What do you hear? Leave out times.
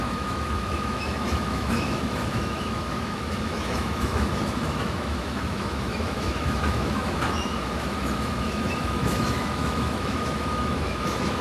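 Freight train rolling past, its wagons' wheels making a steady rumble and roar with scattered clicks over the rail.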